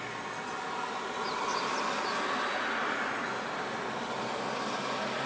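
Jet airliner's twin engines running on the runway after landing, heard from a distance as a steady rush that swells a little about a second in and then holds.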